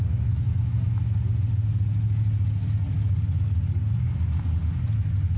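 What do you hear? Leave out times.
Dirt drag race vehicle's engine idling with a loud, steady low rumble.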